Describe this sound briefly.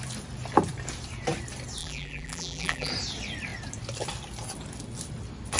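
A pit bull chewing and tearing at a raw whole chicken: irregular wet chewing with a few sharp crunches.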